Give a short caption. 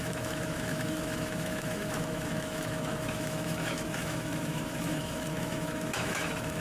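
Busy commercial gas range: burners running under several pans and chicken sizzling in a sauté pan while it is turned with tongs, over a steady hum.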